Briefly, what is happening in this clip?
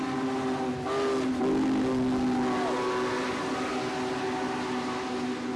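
Union Pacific No. 844's steam whistle blowing a steady chord in long blasts.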